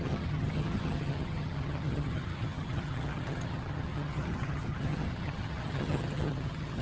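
Steady wind noise buffeting the camera microphone of a downhill skier travelling at about 35–40 mph, mixed with the skis running over the packed snow.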